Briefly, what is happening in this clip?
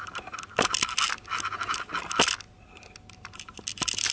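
Close handling noise from a handheld camera being moved about and set down.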